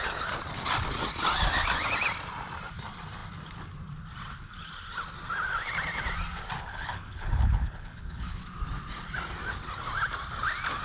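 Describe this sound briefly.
Traxxas Bandito RC buggy's brushless motor whining as the throttle is worked.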